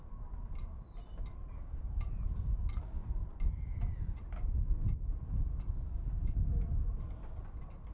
Nabrzeże Beniowskiego, Gdynia, Polska - Ropes striking the mast of a small yacht.
Sunny autumn day in the marina. Moderate wind, wooden platform, walking people, seagulls. Olympus LS11